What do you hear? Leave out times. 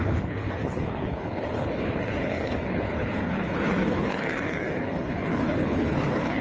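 Eurofighter Typhoon (EF-2000) jet fighter flying its display overhead: a loud, continuous jet roar that swells and eases slightly as it passes.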